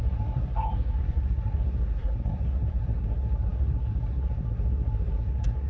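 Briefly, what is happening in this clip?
Volvo FH 460 truck's 13-litre straight-six diesel engine running steadily while driving at road speed, heard from inside the cab as a steady low drone mixed with tyre and road noise.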